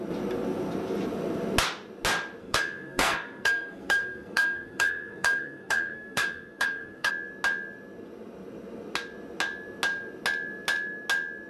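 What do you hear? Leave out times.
Hammer blows on red-hot steel on an anvil, forge-welding a stacked Damascus billet into one piece.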